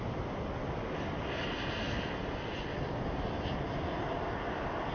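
Boeing 747-400 freighter's four jet engines running as it rolls out on the runway just after touchdown: a steady jet rumble, with a high whine standing out for a second or two about halfway through.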